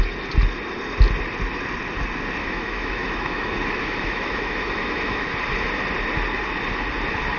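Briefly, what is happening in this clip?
Downhill longboards rolling fast on asphalt with rushing wind, a steady noise that grows gradually louder as the boards pick up speed.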